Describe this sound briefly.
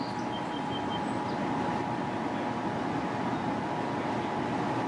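Steady rush of fast river current pouring out below a dam, with a faint steady hum in it.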